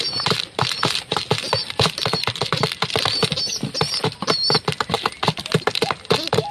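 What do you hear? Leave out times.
Pigeons pecking lentils out of a plastic jar.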